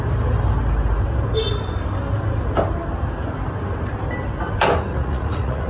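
Light clicks and knocks of things being handled on a wooden cutting board, the loudest about four and a half seconds in, over a steady low rumble of room noise.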